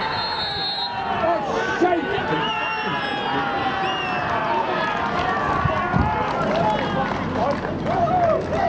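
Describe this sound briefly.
Overlapping shouts and calls from many men's voices, players and spectators at a football match, carrying on throughout.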